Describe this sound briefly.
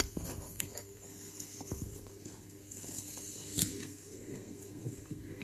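Tortoise biting and tearing dandelion leaves, faint crisp snaps of leaf: a few separate bites.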